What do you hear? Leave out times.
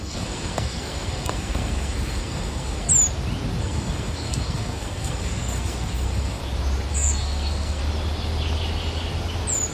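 Outdoor background noise with a steady low rumble, and birds chirping now and then.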